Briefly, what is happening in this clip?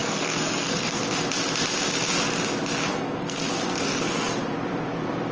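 Electric arc welder plug-welding sheet steel floor panel through pre-drilled holes.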